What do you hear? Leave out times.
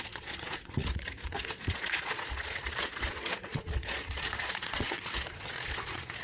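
Grey plastic courier mailer bag being slit with a knife and torn open, with dense crinkling and rustling of the thin plastic and many small clicks.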